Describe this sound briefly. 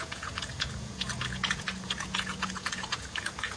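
Badger crunching and chewing peanuts: a rapid, irregular run of small crisp clicks and cracks.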